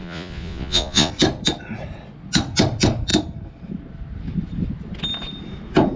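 Hammer blows on metal, driving a nylon bush into a caravan leaf spring hanger through a socket. There are two quick runs of four ringing strikes, then a faster run near the end.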